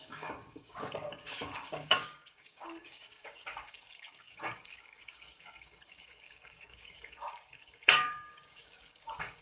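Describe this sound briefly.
Wooden spatula and metal spoon scraping and clinking against a metal wok as thick curry paste is stirred.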